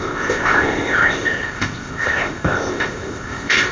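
Phone being handled while it films: faint rustling and a few soft clicks, then one sharp click about three and a half seconds in as the phone is tilted.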